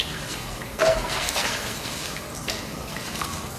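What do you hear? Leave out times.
A utensil stirring a thick, creamy sauce in an electric skillet: faint wet squelches and soft scrapes.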